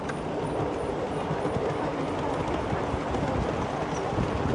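Steady rumble and clatter of a ride-on miniature railway train's wheels running along the rails, heard from aboard the passenger car, growing slightly louder.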